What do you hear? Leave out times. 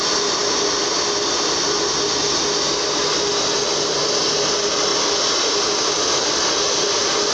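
Four Rolls-Royce Trent 500 turbofans of an Airbus A340-600 running at taxi thrust as the airliner taxis toward the listener.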